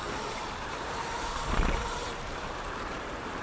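Ride noise of a DIY electric mountainboard rolling fast over a dirt track: wind on the board-mounted microphone and tyre rumble, swelling to a louder rumble about halfway through. The sound cuts off suddenly just before the end.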